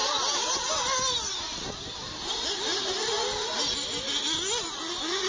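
Several 1/8-scale nitro RC buggy engines running at high revs, their pitch rising and falling over and over as the buggies accelerate and brake around the track.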